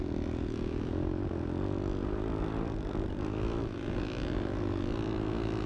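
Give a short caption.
Dirt bike engine running under changing throttle, its pitch rising and falling over and over.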